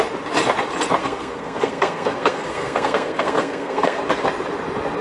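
Indian Railways passenger coaches rolling past at speed, their steel wheels clattering over rail joints in a quick, uneven run of sharp clicks over a steady rumble.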